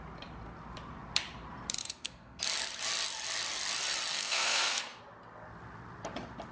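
Hand ratchet wrench clicking while backing out the fuel rail bolts on an engine: a few single clicks, then a fast continuous run of ratcheting for about two and a half seconds, then a few more clicks near the end.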